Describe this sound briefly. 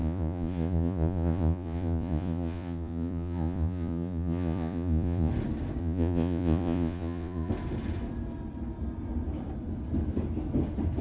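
London Underground District line train running between stations, heard from inside the carriage.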